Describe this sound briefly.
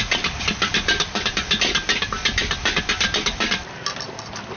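Metal ladle and spatula clanging and scraping rapidly against a steel wok during stir-frying, over the steady rumble of the wok burner.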